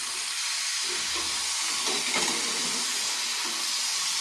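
Rice-flour kurkure sticks deep-frying in hot oil in a steel kadhai: a steady, soft sizzle, with a steel slotted spatula stirring through them.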